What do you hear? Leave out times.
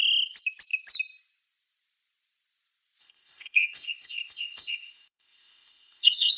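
A songbird singing four short phrases of quick, high, clear repeated notes.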